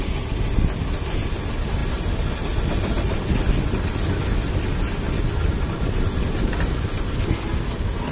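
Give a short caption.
Metal lathe running, its chuck spinning as a cutting tool turns a hardened steel manual-gearbox part, giving a steady mechanical rumble.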